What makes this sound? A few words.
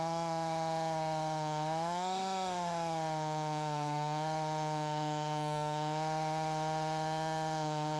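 chainsaw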